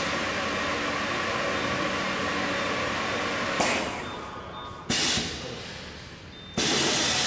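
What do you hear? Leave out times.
Corghi Artiglio Master Code tyre changer running its automatic cycle, the wheel turning against the bead-breaker roller.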